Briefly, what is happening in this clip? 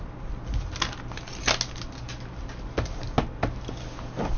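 Handling and cutting of trading-card packaging: a utility knife slitting the seal of a cardboard card box, with crinkling and scattered sharp clicks and scrapes.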